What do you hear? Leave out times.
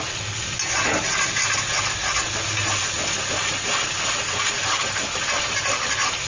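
Ground spices sizzling in hot oil in a metal kadai while a metal spoon stirs and scrapes, with frequent sharp clinks of the spoon on the pan and brief ringing from the pan.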